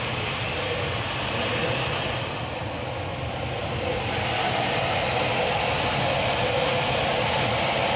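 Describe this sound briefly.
Steady jet-like roar of natural gas burning as it escapes from a ruptured pipe, heard from inside a passing car.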